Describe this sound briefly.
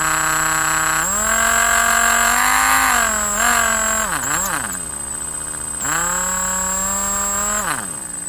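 Electric drill motor whirring, its pitch rising and falling as it speeds up and slows down, with a faint steady high whine on top.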